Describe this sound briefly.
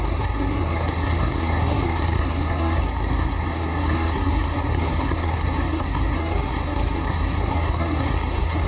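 Flight Design CTLS light aircraft's Rotax 912 four-cylinder engine and propeller running steadily at full power through the climb-out after takeoff, heard as a loud, even drone inside the cockpit.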